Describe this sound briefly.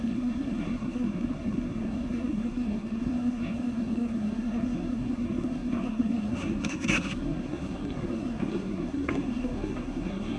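Steady low drone of an engine running.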